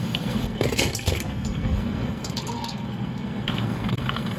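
Hot oil sizzling and crackling in a wok as deep-fried toothpick beef is lifted out in a wire spider strainer, with a brief metal clatter about a second in, over a steady low rumble.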